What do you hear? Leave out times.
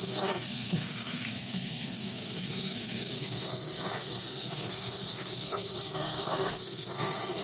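Steady hiss of a jeweler's small gas torch flame heating a gold chain end and ring on a soldering board, burning off dirt and flux residue before soldering.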